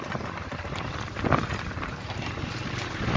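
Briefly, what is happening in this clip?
Wind buffeting the microphone over a steady low rumble.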